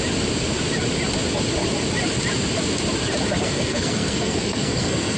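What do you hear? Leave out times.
Chickens clucking faintly, with a few soft scattered calls, over a steady low background noise and a few light knocks.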